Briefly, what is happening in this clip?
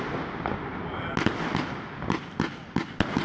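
The U31415 Triplex, a 288-shot firework cake, firing continuously.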